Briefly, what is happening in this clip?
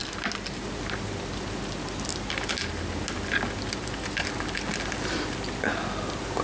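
Pet rats fishing peas out of a shallow glass dish of water and pebbles and eating them: scattered small clicks and crunches from chewing and from nosing among the stones.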